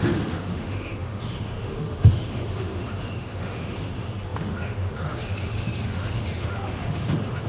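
Open-air ambience with small birds chirping, turning into a fast run of quickly repeated chirps about four and a half seconds in. A single low thump sounds about one and a half seconds in.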